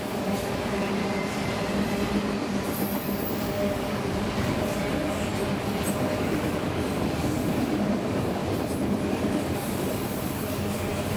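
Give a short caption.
Freight train autorack cars rolling past: a steady rumble of steel wheels on rail, with short high-pitched wheel squeals coming and going.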